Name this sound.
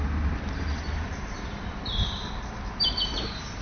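birds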